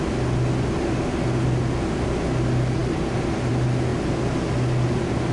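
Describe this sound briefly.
Interior running noise of an automated airport shuttle tram travelling through a tunnel.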